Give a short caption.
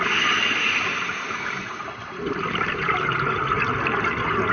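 Scuba diver breathing through a regulator underwater.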